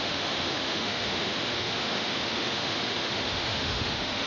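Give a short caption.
A river in flood rushing past below, a steady, heavy rush of water.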